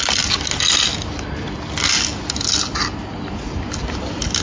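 Short bursts of clinking and rattling as a plastic toy rifle and its sling fittings are handled and turned over: a cluster in the first second, two more a couple of seconds in, and one near the end.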